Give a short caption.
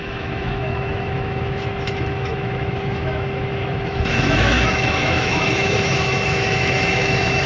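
Electric blower feeding air into a charcoal forge, running with a steady humming drone over a rush of air.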